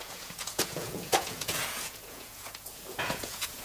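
A few faint, irregularly spaced footsteps and light taps on a hard floor, with a brief soft rustle.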